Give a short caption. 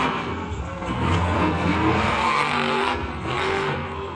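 Northern Nightmare monster truck's supercharged engine revving hard as it drives the dirt course, its pitch rising and falling with the throttle.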